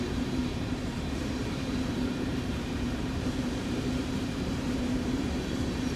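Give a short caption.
Freight train rolling past.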